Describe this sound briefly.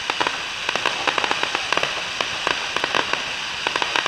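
Fireworks finale: a continuous dense crackle of many sharp pops over a steady hiss.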